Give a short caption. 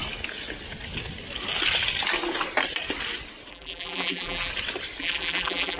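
Mountain bike tyres rolling through wet mud on a dirt trail, squelching and splashing in irregular bursts.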